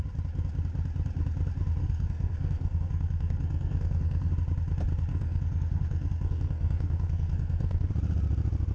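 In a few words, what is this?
motorcycle engine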